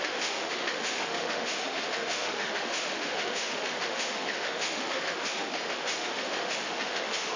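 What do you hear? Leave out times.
Machinery running steadily.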